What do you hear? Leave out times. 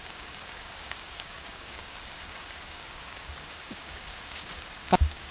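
Scattered sharp clicks, snaps and rustles of fruit clusters being pulled off a tree's branches, with a few soft thumps, over a steady outdoor hiss.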